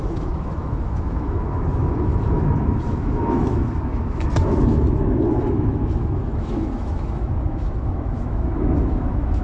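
Footsteps and rustling of brush while walking a wooded dirt trail, over a steady low rumble, with a few short clicks of twigs or gear.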